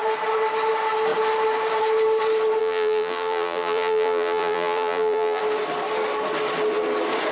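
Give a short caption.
Hakone Tozan Railway electric train running past close by: a steady whining tone over the rumble and rapid clicking of the wheels on the rails.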